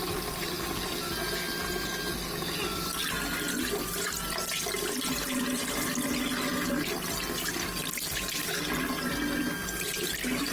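Tap water running steadily into a ceramic washbasin. From about three seconds in, a sponge brush scrubs and swishes inside a ceramic cup held under the stream, adding irregular splashing and rubbing.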